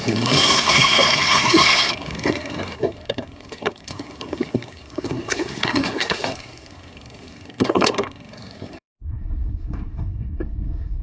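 A hooked fish splashing at the surface beside a kayak, a loud rush of water at first, then scattered sharp splashes and knocks as it is brought alongside and handled. After a break about nine and a half seconds in, a steady low rush of wind and water.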